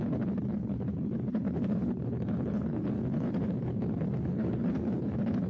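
Rushing water heard from a camera held underwater: a loud, steady, muffled low rumble.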